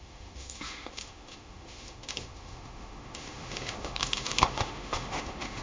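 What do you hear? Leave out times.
Fan running.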